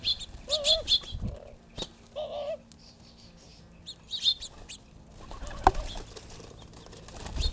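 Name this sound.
bird wings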